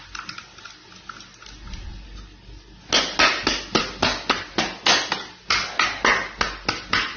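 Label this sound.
phone holder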